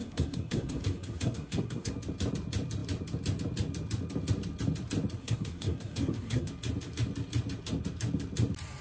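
A motor-driven LEGO Technic tourbillon mechanism running: rapid, even clicking, about five a second, over the rattle of plastic gears. About eight and a half seconds in this stops suddenly, and a quieter, steady motor hum follows.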